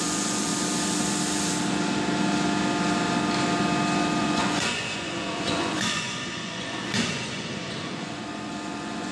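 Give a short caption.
Anyang CNC die forging hammer striking a hot workpiece in a closed die.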